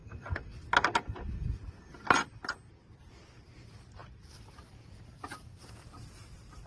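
Metal gate hardware on a wooden farm gate being handled: a quick run of clinks and knocks about half a second in, the loudest sharp clink about two seconds in with another just after, then a few fainter taps.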